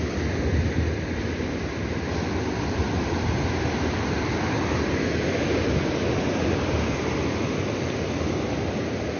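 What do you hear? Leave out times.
Small surf breaking and washing up a sandy beach, a steady rush that slowly swells and eases, with wind buffeting the microphone and a few brief low thumps.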